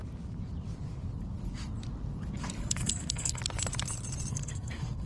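Small metal pieces jingling for about a second and a half, a little under three seconds in, over a steady low rumble.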